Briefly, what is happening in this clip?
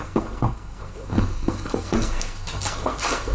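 Trading-card hobby boxes and packs being handled and opened by hand: cardboard and wrapping rubbing and scraping, with scattered small knocks.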